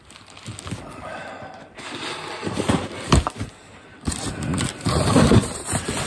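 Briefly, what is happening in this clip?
Packing material around Kilner jars being rustled and pulled apart by hand, with a couple of sharp knocks.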